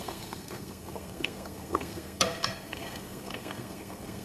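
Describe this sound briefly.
Jjapagetti noodles being slurped and chewed, with metal tongs and chopsticks clinking and scraping on ceramic plates in many short clicks.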